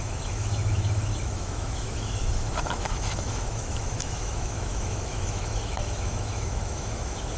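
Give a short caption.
Insects chirring in one steady, high-pitched drone.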